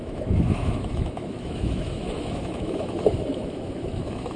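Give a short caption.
Wind buffeting the camera microphone: a low, uneven rumble that swells and dips in gusts.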